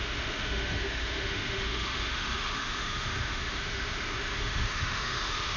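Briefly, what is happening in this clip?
Vacuum cleaner running steadily: a continuous rushing hiss with a faint motor whine.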